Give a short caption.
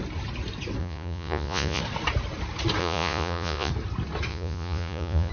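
Sea water lapping and splashing against the hull of a small drifting boat, with wind buffeting the microphone and scattered light clicks.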